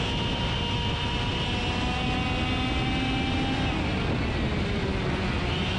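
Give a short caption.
IAME X30 125cc two-stroke kart engine running at racing revs over a steady low rush.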